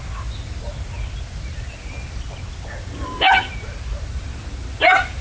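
Border collie puppy barking twice, two short barks about a second and a half apart.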